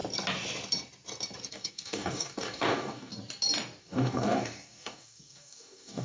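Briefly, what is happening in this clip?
Plastic funnel and beakers being handled and set into a metal filter stand on a wooden table: irregular knocks and clatter.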